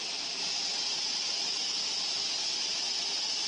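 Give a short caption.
Large sawmill bandsaw running and resawing a mahogany beam.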